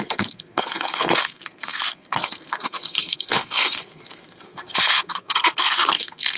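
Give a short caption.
Plastic shrink-wrap being torn and crinkled off a sealed box of 2016 Panini Origins football cards, and the cardboard box being opened and handled, in a series of irregular rustles and scrapes with short pauses.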